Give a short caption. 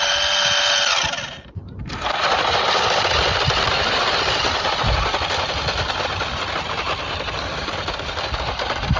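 Small electric motor of a toy remote-control Toyota Hilux pickup whining at a steady pitch with its wheels spinning freely. After a short break the truck drives over gravel: motor whine under a loud crunching hiss of tyres on stones, swelling and fading as it moves.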